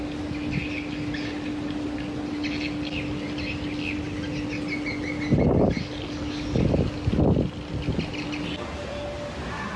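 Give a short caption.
Outdoor ambience.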